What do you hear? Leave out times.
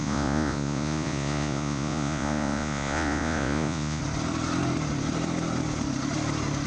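Dirt bike engine revving up and down as the rider accelerates and rolls off the throttle on a dirt trail.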